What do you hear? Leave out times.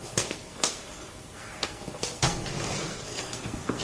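Footsteps and camera handling while walking: a handful of sharp clicks and knocks over a faint steady low hum.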